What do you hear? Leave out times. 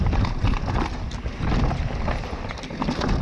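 Mountain bike running down a rough bike-park trail: frame and chain clattering with many small knocks over bumps, under a steady rush of wind noise on the microphone.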